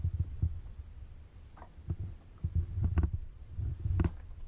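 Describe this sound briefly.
Low, uneven rumble buffeting the microphone, with a few sharp clicks or knocks.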